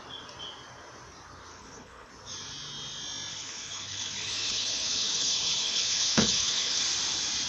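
Pliers wrapped in a cloth prying the metal trim strip off the outer window edge of a Tofaş car door: a scraping, rustling noise that grows louder from about two and a half seconds in, then a single sharp snap a little before the end as the strip pops loose.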